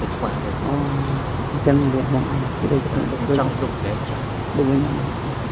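Steady high-pitched insect drone, with short, low calls coming roughly once a second underneath.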